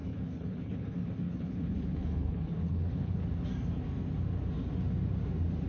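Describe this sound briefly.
Wright Eclipse single-deck bus under way, heard from inside the passenger cabin: a steady low engine drone with road noise and body rattle.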